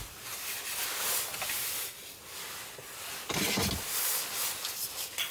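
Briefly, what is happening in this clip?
Close handling sounds: a paper tissue wiped across a wooden tabletop, among scattered clicks and knocks of small items being moved.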